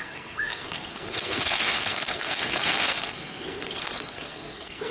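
Dry leaf litter rustling around a downed wild junglefowl rooster, in two bursts, the first starting a little over a second in and the second about a second later.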